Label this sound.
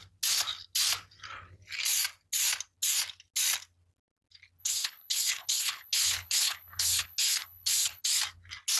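spray paint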